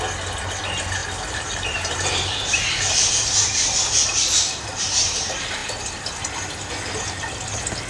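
Tap water running steadily through a YF-S403 water flow sensor at about 12.5 litres a minute, with a steady low hum underneath and a single click near the end.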